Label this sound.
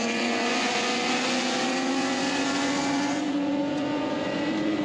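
car exhaust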